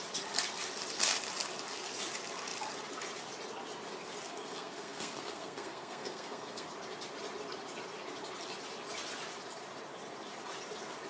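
Steady, faint watery hiss of cooking in a kitchen, with a few faint clicks in the first half.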